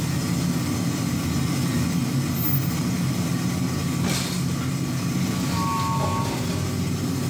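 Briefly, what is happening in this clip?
Industrial forging press running with a steady, loud low hum while it squeezes a red-hot chisel blank between its dies.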